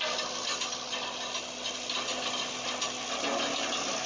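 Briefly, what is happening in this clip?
Diesel engine of a John Deere tractor running steadily as it pulls a shaft-driven Kivi-Pekka stone picker. Under it, a constant clatter of stones and soil rattling through the picker.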